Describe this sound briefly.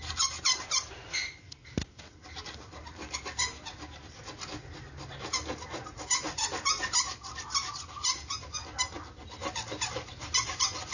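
A blade held in a clamp scraping old polarizer film and glue residue off an LCD panel's glass, in faint, short, squeaky scratching strokes that come in uneven runs.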